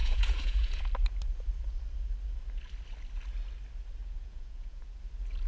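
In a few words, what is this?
fish splash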